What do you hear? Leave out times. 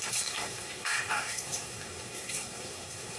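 Metal fork scraping and clicking against a black plastic ready-meal tray: a few scattered light clicks.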